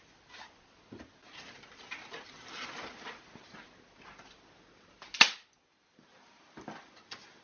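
Sticks of firewood knocking and clattering as they are handled and dropped into a clay tandoor oven, with one sharp, loud knock a little past the middle.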